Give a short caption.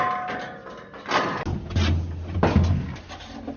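Metal clanks and clinks on a combine's steel frame and engine deck, some ringing briefly.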